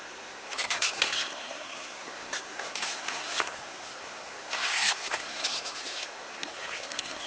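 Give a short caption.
Stream water running steadily.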